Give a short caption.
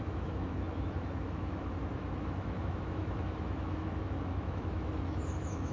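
Inland motor tanker's diesel engine running with a steady low drone as the vessel passes close by, growing slightly louder.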